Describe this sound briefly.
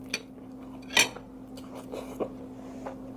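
Close-miked chewing and mouth sounds of a person eating fried noodles, with occasional short, sharp clicks over a steady low hum.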